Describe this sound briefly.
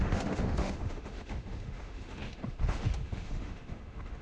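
Mountain bike riding fast down a rocky dirt trail, heard up close on the bike: a loud, uneven low rumble of tyres on the ground and wind, with frequent sharp knocks and rattles as the bike hits rocks and bumps.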